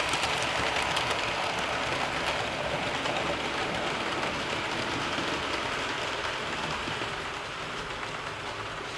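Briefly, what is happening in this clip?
HO scale model trains rolling past on the track, a steady rattle of small wheels with many fine clicks and a motor whir.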